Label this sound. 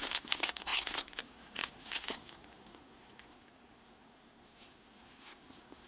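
card pack wrapper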